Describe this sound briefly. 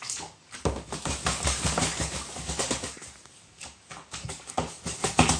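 Crow bathing in shallow water in a plastic tray.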